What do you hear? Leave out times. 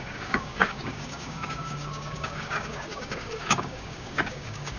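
Paintbrush bristles scrubbing a small brass gear assembly in a metal pan of cleaning liquid: faint scratchy brushing with scattered light clicks, and a few sharper knocks of the part against the pan.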